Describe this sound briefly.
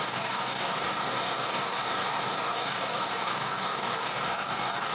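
Neva walk-behind tractor's small single-cylinder petrol engine running steadily under load, driving a Zarya rotary disc mower through grass and weeds.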